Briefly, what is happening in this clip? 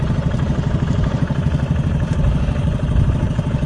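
A boat motor running steadily.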